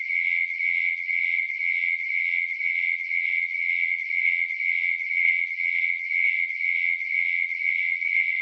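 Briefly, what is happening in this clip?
Crickets chirping in a steady, even rhythm, each chirp on the same high pitch.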